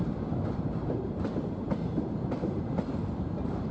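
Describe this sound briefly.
Freight wagons (covered hoppers and open cars) rolling past close by: a steady rumble of steel wheels on rail with a constant run of clicks and knocks as the wheelsets cross rail joints.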